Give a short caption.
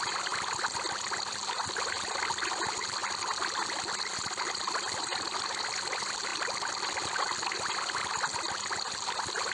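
Aquarium air bubbler running steadily: a continuous bubbling and trickling of water, a dense crackle of small bubbles with no change in level.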